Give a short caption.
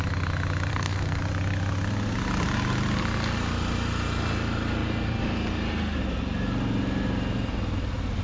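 ATV engine running steadily at trail pace, its pitch rising and falling a little with the throttle.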